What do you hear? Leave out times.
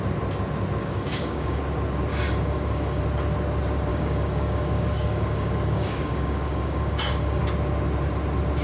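Interior of a Nova LFS city bus on the move: its Cummins diesel engine running under steady road noise, with scattered clicks and rattles from the body and fittings.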